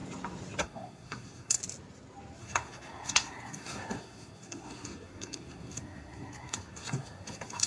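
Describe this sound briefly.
Scattered sharp clicks and taps of small plastic and metal parts as an electric kettle's base switch and thermostat assembly is handled and worked with a screwdriver.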